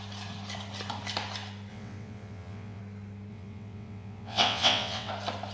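Metal spoon clinking and scraping against a bowl while stirring runny slime, then a pause of about three seconds, then quick clinks of stirring again about four and a half seconds in.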